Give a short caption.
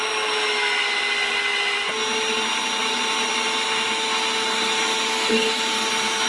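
Vevor magnetic drill running steadily, its annular cutter boring a hole through steel: an even motor whine over a grinding hiss.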